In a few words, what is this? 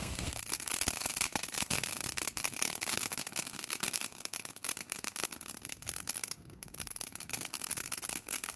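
firework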